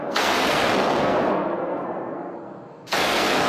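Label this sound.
machine gun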